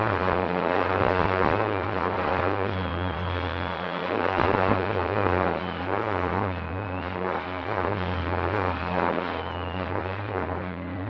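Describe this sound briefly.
Bixler 3 RC plane in flight, heard from its onboard camera: the Turnigy Aerodrive SK3 brushless outrunner motor and propeller running with a steady low hum, under a loud rush of air that swells and fades.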